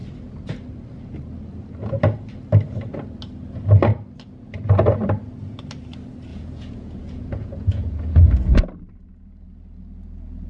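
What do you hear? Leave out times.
Kitchen handling sounds at a refrigerator.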